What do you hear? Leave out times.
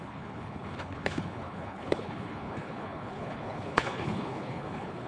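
Sharp cracks and pops of a softball being struck by a bat and caught in a leather glove, about a dozen at irregular intervals, over a steady outdoor background hum.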